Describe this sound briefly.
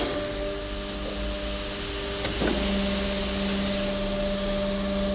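Vertical two-station injection molding machine for shoe soles running, with a steady hydraulic hum.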